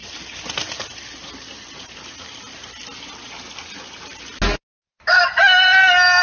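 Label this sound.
water tap, chicken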